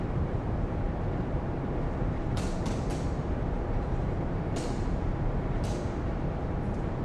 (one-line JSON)
{"title": "Oberkassel, Düsseldorf, Deutschland - Düsseldorf, Opera rehearsal stage, studio 3", "date": "2012-12-15 15:30:00", "description": "Inside the rehearsal building of the Deutsche Oper am Rhein, at studio 3.\nThe sound of the room ventilation plus\nThe sound of the room ventilation with accent sounds from the roof construction as water bladders unregular on the top.\nThis recording is part of the intermedia sound art exhibition project - sonic states\nsoundmap nrw -topographic field recordings, social ambiences and art places", "latitude": "51.24", "longitude": "6.74", "altitude": "40", "timezone": "Europe/Berlin"}